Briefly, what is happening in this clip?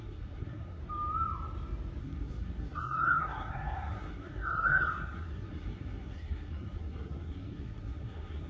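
Chickens calling in the background.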